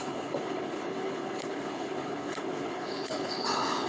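Small fly-tying scissors snipping spun deer hair, with about five sharp snips spread unevenly, trimming a deer-hair ball on the hook into shape.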